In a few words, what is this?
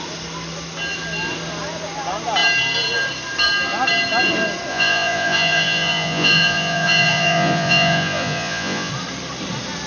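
steam whistle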